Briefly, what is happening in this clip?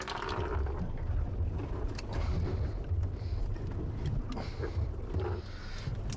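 Wind buffeting the microphone as a steady, uneven low rumble, with scattered sharp clicks and knocks throughout.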